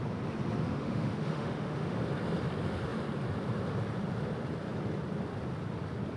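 Ocean surf breaking on a sandy beach: a steady rush of waves.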